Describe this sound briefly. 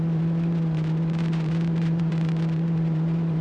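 Steady low hum with a few even overtones: the cockpit noise of a taxiing 1969 Citabria, heard faintly and smoothly through the headset intercom audio feed.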